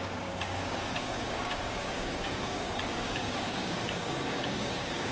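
Class 150 Sprinter diesel multiple unit's underfloor diesel engines running with a steady low hum as the train moves off, with a light ticking about every half second.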